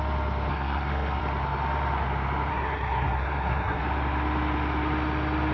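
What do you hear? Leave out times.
Massey Ferguson tractor's diesel engine labouring up a steep slope, its pitch wavering and its sound growing louder as it comes closer.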